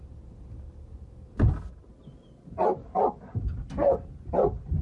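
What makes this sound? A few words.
dog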